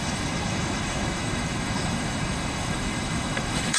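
Steady low rumble of outdoor background noise, with a few sharp clicks near the end.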